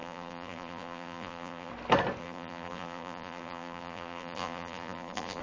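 Chicken simmering in chile colorado sauce in a stainless steel pot on low heat, a soft steady bubbling. About one and a half seconds in, a single sharp clatter as the glass lid is set down, and near the end a few light knocks as a spoon starts stirring in the pot.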